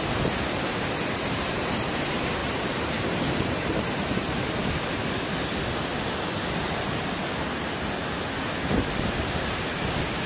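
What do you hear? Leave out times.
Water pouring over a river weir's concrete spillway, a steady rushing noise with a few brief low rumbles.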